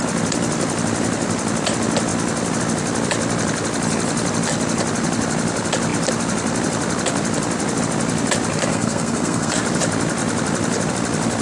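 A machine running with a steady low hum, with a light click repeating about every second and a quarter.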